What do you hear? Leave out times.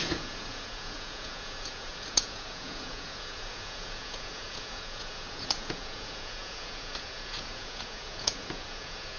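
Small scissors trimming cotton appliqué fabric close to the stitching: scattered sharp snips, with a few short rustles of fabric and stabiliser being handled.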